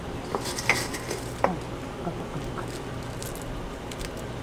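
Steady low hum of café kitchen room tone, with a few faint light clicks and taps about a half to one and a half seconds in.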